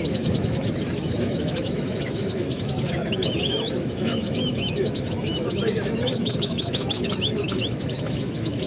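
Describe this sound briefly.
Caged finches singing and chirping: quick high chirps and twittering trills.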